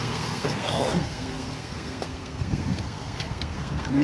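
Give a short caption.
Road traffic on a busy avenue: a steady noise of passing cars.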